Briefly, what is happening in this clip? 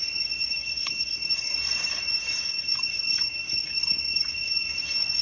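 Cicadas droning in one steady high-pitched tone.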